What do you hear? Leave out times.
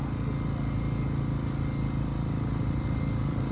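An engine running steadily, an even low hum with a slight rhythmic pulse.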